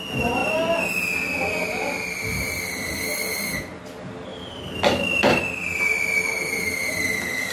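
Two long, high whistling tones, each gliding slowly down in pitch over about four seconds. Between them, about four and a half seconds in, come two sharp knocks as the aluminium table plate is handled.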